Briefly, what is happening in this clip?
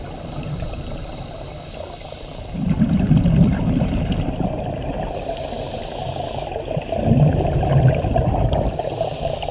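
Scuba diver breathing through a regulator underwater. Each breath is a short hiss on the inhale.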